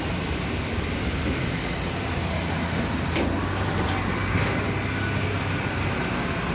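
A heavy truck's engine running close by in slow traffic, over a steady rush of noise from floodwater churning around the wheels. Two sharp clicks a little over a second apart, near the middle.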